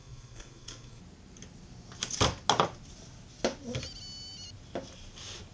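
Handling noise at a workbench: a few light knocks and taps as a wooden yardstick and a plastic wall panel are moved about, loudest a little before the middle, with a brief high squeak shortly after.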